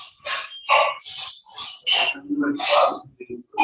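A person talking in quick, breathy bursts, the words indistinct.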